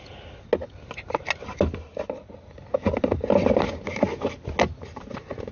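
Hard plastic clicks, taps and rustling as an AUX input jack module is handled and snapped into its opening in the centre console, with a sharper snap near the end.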